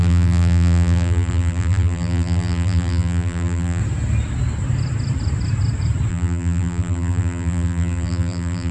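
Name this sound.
rumble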